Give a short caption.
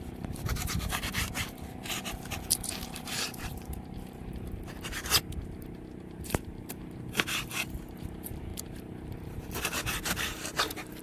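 Kitchen knife slicing and chopping a raw mullet fillet on a plastic cutting board: irregular scrapes and taps of the blade on the board, over a steady low hum.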